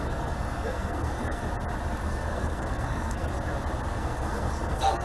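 Steady loud rumble and hiss of wind and ship machinery on a frigate's open deck, cutting in suddenly after a moment of silence. A short pitched call sounds near the end.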